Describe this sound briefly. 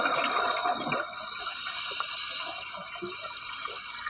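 Scuba diver breathing through a regulator underwater.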